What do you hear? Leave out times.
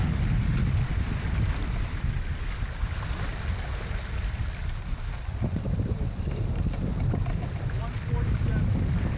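Wind buffeting the microphone over the rush of water along the hull of a sailboat heeled and moving fast.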